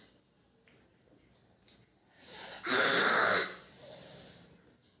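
A young girl blowing out a long, loud breath through pursed lips, lasting about a second and a half, past the middle. Faint mouth clicks from eating come before it.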